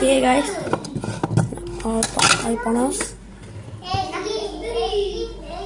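Children's voices chattering with the clatter of kitchen dishes and utensils, including a few sharp clinks in the first half, as a meal is prepared in a bowl.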